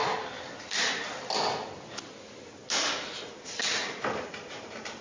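About six sharp plastic clicks and snaps, irregularly spaced, as cable ties holding the headlight washers are removed.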